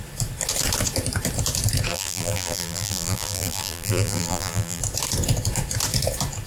Doing a few typing speed tests on my 5-year-old dell laptop. Average WPM around 70, average accuracy around 96%. Recorded on TC Tonor microphone